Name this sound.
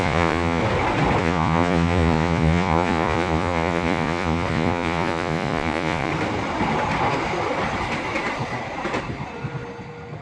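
train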